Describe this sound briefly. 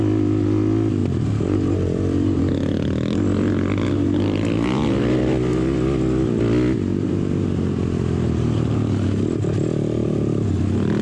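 Sport quad's engine being ridden hard on a trail, its pitch rising and falling again and again as the throttle is worked.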